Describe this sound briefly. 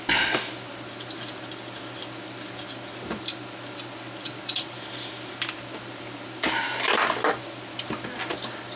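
Scattered clicks and taps from small parts and a circuit board being handled and set down on a workbench, in a few clusters.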